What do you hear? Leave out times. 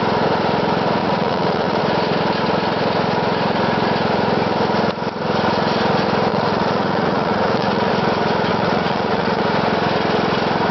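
Briggs & Stratton 12.5 hp engine of a ride-on lawn mower running steadily while the mower is driven along the road.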